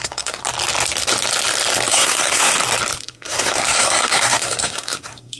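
Plastic and cardboard packaging of a Hot Wheels die-cast car being crinkled and torn open, in two long spells of crackling that stop about two-thirds of the way through, followed by a few faint clicks.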